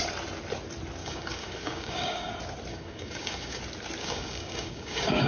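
Clear plastic protective bag and shrink wrap around a lens crinkling faintly as it is handled. A short voice sound comes near the end.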